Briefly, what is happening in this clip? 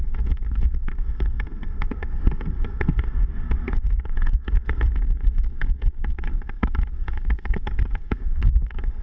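Mountain bike riding over a rough, stony dirt trail: a dense, irregular rattle of knocks from the bike and its handlebar-mounted camera shaking over the bumps, over a heavy low rumble of wind buffeting the microphone.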